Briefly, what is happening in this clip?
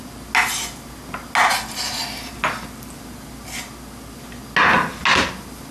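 Chef's knife slicing raw salmon on a wooden cutting board.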